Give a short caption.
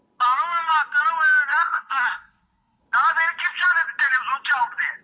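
Speech over a telephone line: voices sounding thin and narrow, talking almost continuously with a few short pauses.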